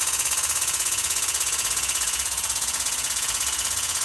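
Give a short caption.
Handheld electric chiropractic adjusting instrument firing a loud, rapid stream of taps into the neck joints.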